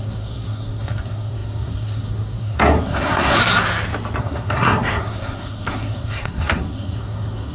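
Handling of a VHS tape and its case: a sharp click about two and a half seconds in, a second of rustling, then a few separate knocks as the case is set down on a wooden surface. A faint steady low hum sits underneath.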